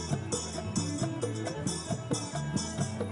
Khuekkhak, Takua Pa District, Phang-nga, Thailand - Great live band at Sarojin with dancers
binaural recording with Olympus